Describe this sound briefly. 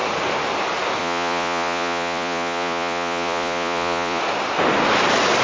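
Fish sizzling in wire grill baskets over charcoal.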